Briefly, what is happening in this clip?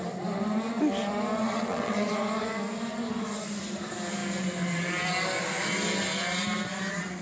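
A pack of KZ2 shifter karts' 125cc two-stroke engines revving together on the grid, a dense, wavering blare of many engines.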